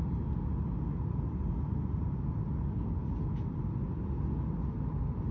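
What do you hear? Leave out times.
Cabin noise inside a Boeing 737-8 MAX on final approach: a steady deep rumble of airflow and the CFM LEAP-1B engines at approach power.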